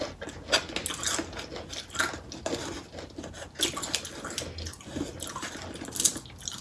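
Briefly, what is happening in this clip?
A person chewing nacho tortilla chips, with irregular crisp crunches through the chewing.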